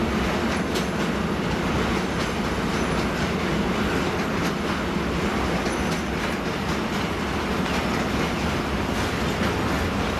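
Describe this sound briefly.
Container freight train's wagons rolling past: a steady rumble of wheels on rail with rapid clattering over the rail joints.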